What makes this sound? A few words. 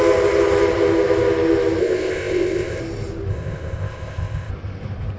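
steam whistle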